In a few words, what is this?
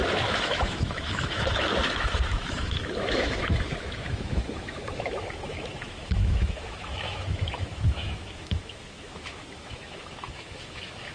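wading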